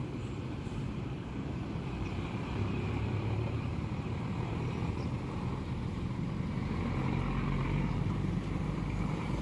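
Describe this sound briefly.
Heavy truck engines running in street traffic.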